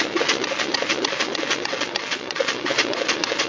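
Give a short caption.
Duplo business card cutting module running steadily: a fast, even clatter of its feed and cutting mechanism as cut cards drop onto the output stacks.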